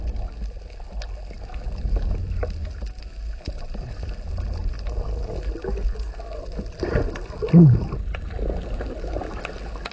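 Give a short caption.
Underwater sound through a submerged camera: a steady low rumble of moving water.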